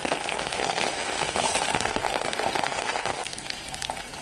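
Heavy rain falling on a tent's fabric: a dense patter with many sharp single-drop hits, from rain that has soaked the tent and is starting to come through. About three and a half seconds in, it gives way to a quieter, even hiss.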